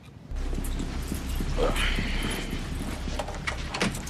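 A steady low rumble with a quick, irregular patter of knocks and clicks, starting suddenly about half a second in, with a brief faint voice near the middle.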